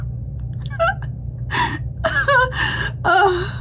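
A woman laughing hard: breathless, gasping, high-pitched laughs in several short bursts, growing louder over the last two seconds.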